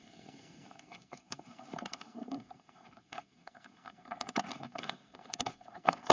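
Small scrapes and clicks of a 3.5mm stereo jack plug being worked into an aux socket in the car's console compartment, with a run of sharper clicks from about four and a half seconds in.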